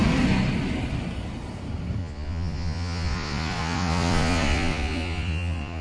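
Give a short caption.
Vintage tractors driving past one after another, their engines swelling and fading as each goes by.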